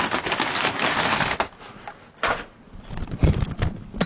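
Paper take-out bag and wrappers rustling and crinkling as they are handled, densely for the first second and a half, then in scattered short rustles and clicks, with a low thump about three and a half seconds in.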